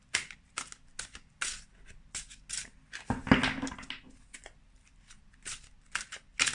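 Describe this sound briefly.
A deck of oracle cards shuffled overhand by hand: a long run of quick, light card clicks and slaps.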